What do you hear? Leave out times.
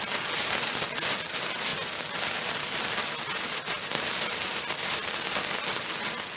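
A handheld sparkler burning: a steady, dense fizzing crackle made of many tiny spark pops.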